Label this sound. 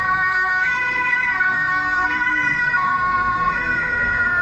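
siren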